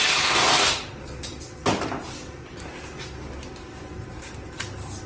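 Masking tape pulled off the roll in a loud rip lasting about a second, followed by a single sharp click and a few faint handling clicks.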